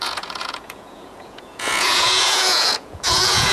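Rope swing creaking and squeaking as it swings: a rattle of quick ticks at first, then after a pause two long, loud, scraping creaks in a row. It is the swing's fittings being really, really noisy.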